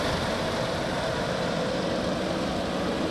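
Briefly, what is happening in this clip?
Kubota DR6130SX combine harvester running steadily while it cuts and threshes rice: a constant engine and machinery drone.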